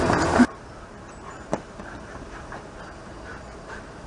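A louder noise stops abruptly just under a second in, leaving faint backyard ambience. In it there is one sharp click, then a few fainter ticks.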